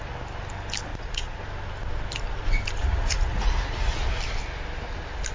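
Close-miked chewing of a mouthful of rice and pork, with several sharp wet mouth clicks and lip smacks, over a steady low hum.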